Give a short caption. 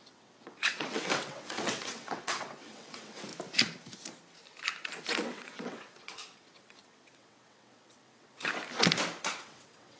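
Hands handling craft pieces on a cutting mat: several short bouts of rustling and light knocks.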